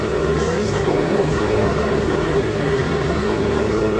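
Powerhorse 2000 inverter generator running steadily on propane through a freshly fitted conversion kit, its small engine holding an even speed.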